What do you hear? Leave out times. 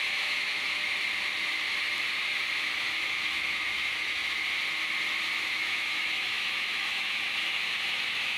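OSC-Titan CNC five-axis bridge saw's water-cooled blade cutting steadily through a stone slab: a continuous, high-pitched grinding hiss that holds even throughout.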